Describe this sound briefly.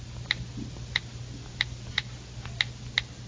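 Key-click ticks of an iOS touchscreen keyboard as a password is typed, about nine short, sharp ticks at an uneven typing pace, over a faint steady hum.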